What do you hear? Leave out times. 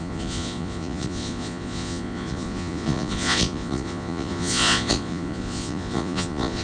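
Oracle cards being slid and laid down on a wooden table, with sharp taps as they land.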